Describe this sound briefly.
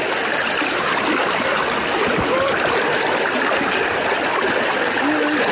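Steady rush of a river's flowing current, an even hiss of moving water with no distinct splashes or clicks standing out.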